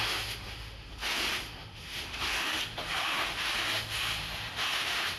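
Sapu lidi (palm-rib stick broom) sweeping the ground, a scratchy scraping stroke about once a second.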